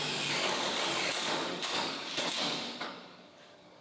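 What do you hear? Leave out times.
Handheld grinder run against sheet metal at the edge of a car hood.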